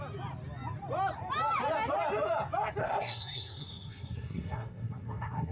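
Spectators and players calling out in several voices, then a steady high whistle tone lasting about a second.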